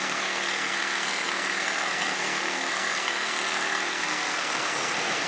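Cordless reciprocating saw running at a steady speed, its blade sawing through the mower's steel steering bar.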